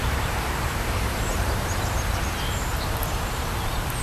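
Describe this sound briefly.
Steady outdoor background rumble, heavy in the low end, with a few faint bird chirps.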